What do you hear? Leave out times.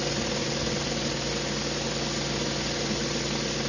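Pressure washer's petrol engine running steadily, with the hiss of high-pressure water spraying from a rotary flat surface cleaner onto wet pour rubber surfacing.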